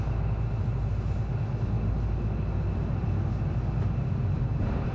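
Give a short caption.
Vehicle engine droning steadily under power with a deep, even tone.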